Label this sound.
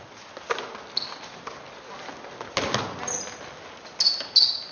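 basketball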